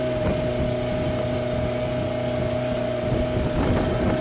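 Small passenger boat's engine running steadily: an even drone with a constant high whine, over the rush of water and wind.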